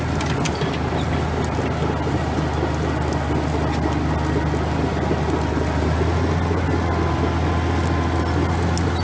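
David Brown 50 ITD crawler's diesel engine running steadily under load, pulling a four-furrow drag plough, growing a little louder past the middle. Scattered clicks and rattles from the tracks and plough.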